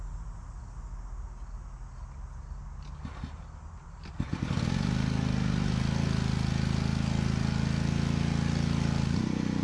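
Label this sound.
pressure washer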